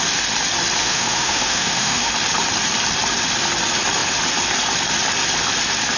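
Blended chili paste sizzling and bubbling steadily in hot oil in a saucepan, frying into a shrimp-paste sambal.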